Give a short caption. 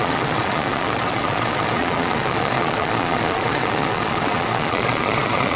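Fire engine's engine and pump running steadily at the fire scene, a constant drone with a few fixed tones.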